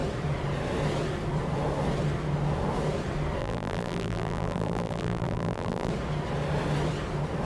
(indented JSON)
{
  "title": "觀音海水浴場, Guanyin Dist., Taoyuan City - Wind power tower",
  "date": "2017-01-04 08:58:00",
  "description": "Wind power tower, In the wind power tower below\nZoom H2n MS+XY",
  "latitude": "25.05",
  "longitude": "121.08",
  "altitude": "7",
  "timezone": "GMT+1"
}